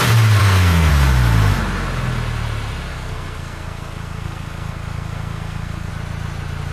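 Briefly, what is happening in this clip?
Stock exhaust of a Mk5 VW GTI's turbocharged 2.0-litre four-cylinder, recorded at the tailpipes.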